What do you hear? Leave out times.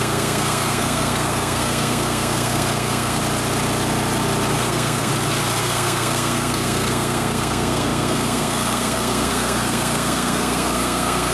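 Multi-purpose chopper-shredder running steadily, its high-carbon steel blades chopping dry leaves and other plant material fed into it: a steady hum under a dense grinding noise.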